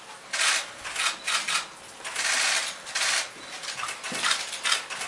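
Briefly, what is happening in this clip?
Press photographers' camera shutters clicking, a scatter of single clicks and rapid strings of clicks.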